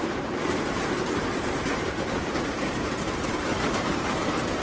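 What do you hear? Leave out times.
Rain falling steadily on a tent, a dense, even patter of drops.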